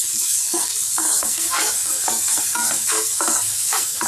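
Sliced onions, green chillies and curry leaves sizzling in hot oil in a non-stick frying pan, with a wooden spatula stirring and scraping through them in repeated strokes, about two or three a second. The onions are being fried toward brown.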